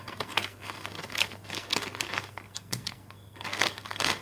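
A foil-lined plastic snack packet crinkling as hands handle and open it, in irregular crackles. There is a short lull a little past halfway, then louder crinkling.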